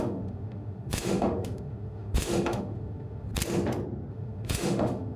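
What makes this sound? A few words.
airsoft pistol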